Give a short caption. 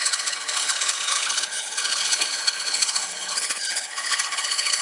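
A woodworking tool working hardwood.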